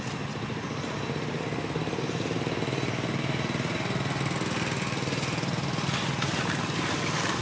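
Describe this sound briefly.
A steady engine hum that grows slowly louder, with faint crackles over it.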